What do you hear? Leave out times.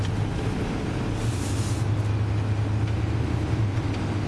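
Car driving slowly over snow-covered streets, heard from inside the cabin: a steady low engine and road hum with tyre noise on snow.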